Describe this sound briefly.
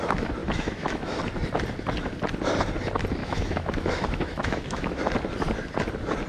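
Running footsteps on a gravel path: the steady, even stride of a runner's feet striking the ground, with other runners' footfalls close by.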